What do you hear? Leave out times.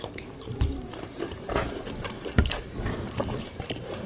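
Close-miked wet eating sounds from two people eating rice and prawns by hand: irregular lip smacks, squelchy chewing and fingers working through moist rice.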